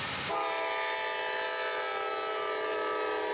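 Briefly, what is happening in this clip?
A train passing on the Norfolk Southern line: the locomotive's air horn sounds a short blast.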